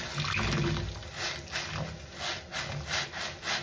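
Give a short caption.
A large sponge squeezed and wrung by hand in a sink of soapy water.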